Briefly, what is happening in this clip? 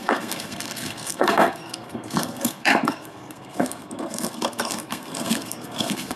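Irregular metallic clinks, taps and knocks of hand tools working on an electric motor's stator while the burned copper windings are stripped out, with a few sharper knocks among many light clicks.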